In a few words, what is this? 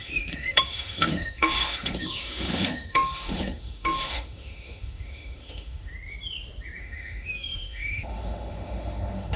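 pine nuts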